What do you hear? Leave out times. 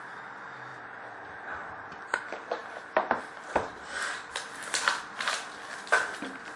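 Trading cards and their foil packs being handled and sorted by hand on a glass tabletop.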